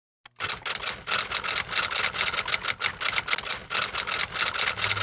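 Typewriter keys striking in a rapid, even run of clacks, about seven a second, starting just under half a second in.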